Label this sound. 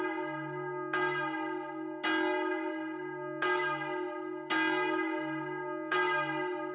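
church bell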